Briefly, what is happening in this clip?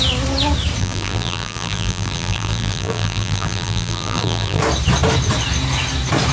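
Scattered short bird calls and clicks over a low steady hum.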